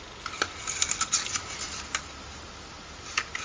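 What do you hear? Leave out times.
A hand-held paper punch being handled: a strip of cardstock slid into its guide and the plastic punch pressed, giving faint paper rustles and scattered small plastic clicks.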